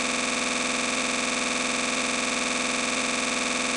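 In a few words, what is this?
buzz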